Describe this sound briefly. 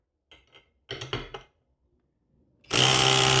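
Skil 12V right-angle impact driver hammering on half-inch bolts in three bursts. The first two are short and break the bolts loose.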